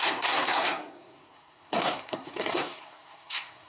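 A corrugated plastic hose and a 3D-printed plastic split ring being handled against a metal cart frame. A scraping rustle fades out within the first second. Then a sharp knock comes about two seconds in, a short clatter follows, and a light tap near the end.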